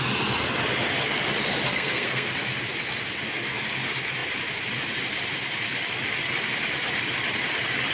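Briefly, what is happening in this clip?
Sugar mill cane carrier, a steel slat conveyor loaded with sugarcane, running steadily and loudly, with a few gliding metallic squeals over the continuous machinery noise.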